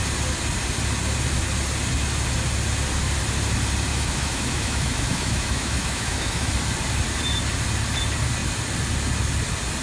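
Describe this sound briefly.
Shelled corn pouring steadily from a grain semi-trailer's hopper gates onto the steel grate of a dump pit, a continuous loud hiss, over a steady low machine hum.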